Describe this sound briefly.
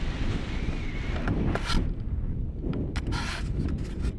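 Airflow buffeting the microphone of a pole-mounted camera on a paraglider in flight: a loud, steady wind rumble.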